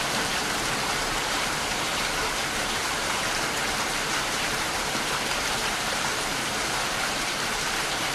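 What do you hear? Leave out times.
Steady rain falling, an even, unbroken hiss of many drops with no single distinct impacts.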